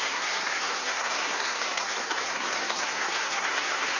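Audience applauding: many hands clapping steadily and evenly throughout.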